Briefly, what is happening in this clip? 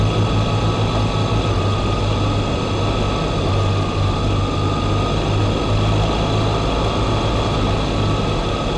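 BMW R1200GS boxer-twin motorcycle engine running steadily while riding, heard from the bike itself.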